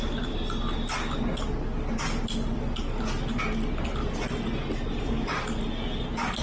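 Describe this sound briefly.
Fingers stuffing rice into a small sweet pepper and touching the plate: scattered faint clicks and soft squishes, over a steady low hum.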